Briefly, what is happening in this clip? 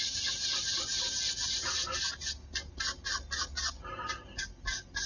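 Cotton t-shirt rag rubbed back and forth over a dye-wet quilted maple guitar top.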